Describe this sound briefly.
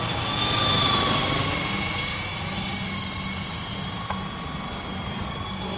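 Esky Honeybee CP2 electric RC helicopter in flight.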